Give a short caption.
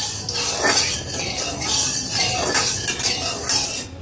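Metal spatula scraping and clinking against a metal kadai while spreading oil around the pan.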